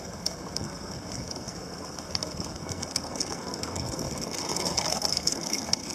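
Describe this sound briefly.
A hand-pushed sorbent spreader cart clicking and rattling as it is wheeled over wet asphalt.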